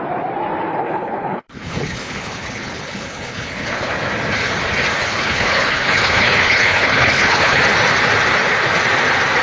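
Storm wind blowing hard, a steady rushing noise that breaks off abruptly a little under one and a half seconds in, then resumes and grows louder from about three and a half seconds in.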